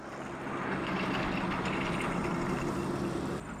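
A road vehicle driving past, its engine and tyre noise swelling over about the first second and then holding steady until it cuts off just before the end.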